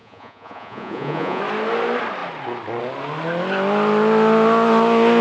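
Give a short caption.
Renault Clio rally car's engine revving hard as the car accelerates out of a corner and past at close range.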